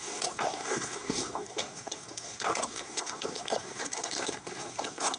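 A knife cutting through a cable tie on a hose, heard as irregular sharp clicks and short scrapes.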